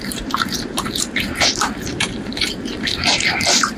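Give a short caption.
Close-miked chewing of chicken liver and gizzard curry.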